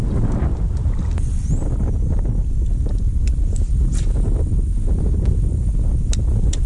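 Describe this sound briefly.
Wind buffeting the camera microphone: a loud, steady low rumble, with a few faint clicks.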